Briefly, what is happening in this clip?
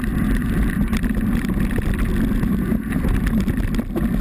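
Loud wind buffeting on the microphone, mixed with the rattle and rumble of a mountain bike riding fast down a dirt single-track trail.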